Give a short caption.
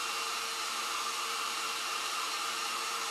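Hair dryer switched on, its motor quickly rising to speed.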